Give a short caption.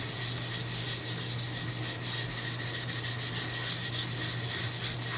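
220-grit sandpaper rubbing in quick back-and-forth strokes on a wooden shotgun stock wet with Tru-Oil, wet-sanding the finish into a slurry to fill the grain.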